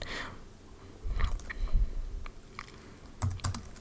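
Computer keyboard keys being typed: a handful of scattered, irregular keystroke clicks.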